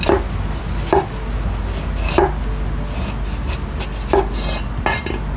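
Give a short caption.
Cleaver slicing galangal into thin pieces on a thick wooden chopping block.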